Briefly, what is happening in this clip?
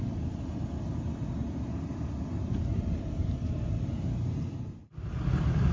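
Steady low road and engine rumble heard from inside a moving vehicle's cabin.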